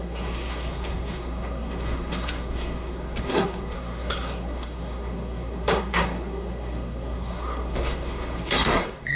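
A glass vase knocking a few times as it is set down inside an LG microwave oven, then the microwave door shut with a loud thump about eight and a half seconds in, followed by short keypad beeps near the end.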